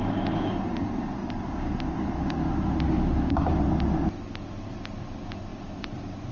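A road vehicle's engine rumbles steadily and grows louder, with a sharp knock about three seconds in. Soon after, it cuts off abruptly to a quieter hum.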